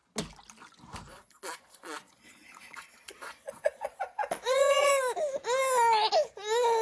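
A baby crying in a run of loud wails, each under a second long and arching up and down in pitch, starting about four and a half seconds in. Before that there are only faint clicks and small water sounds.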